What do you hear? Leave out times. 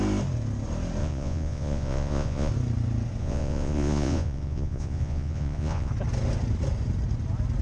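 ATV engine running under a rider on a trail, a steady low rumble with the revs shifting now and then.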